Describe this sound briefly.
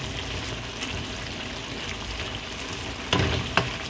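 Red amaranth greens sizzling in a metal frying pan as a wooden spatula stirs them, with a steady frying hiss and a few sharp knocks and scrapes of the spatula on the pan.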